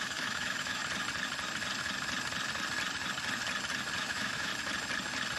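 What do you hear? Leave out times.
Electric drill spinning a 1950s National Mower Company reel mower's cutting reel backwards against the bed knife, the blades grinding through valve grinding compound as the reel is back-lapped sharp.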